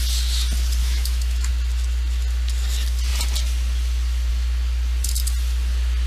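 Paper sheets being shifted and rustled by hand, with a few light taps and clicks, over a steady low electrical hum.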